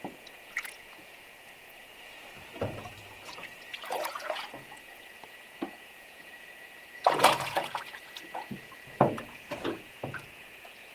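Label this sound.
water splashing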